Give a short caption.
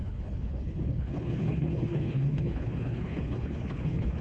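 Inside a diesel train running at speed: a steady low engine drone and wheels rumbling on the rails.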